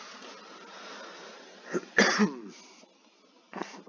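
A man coughs briefly about two seconds in, over a steady hiss.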